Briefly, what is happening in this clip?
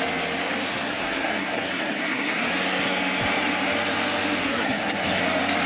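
Tracked excavator's diesel engine running steadily, a hum of several held tones over a steady rush, with a few faint knocks.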